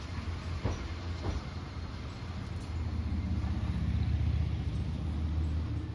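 Hiroden 5100-series Green Mover Max articulated low-floor tram running in along the track: a low, steady rumble that grows louder a few seconds in and eases near the end. A couple of sharp knocks come about a second in.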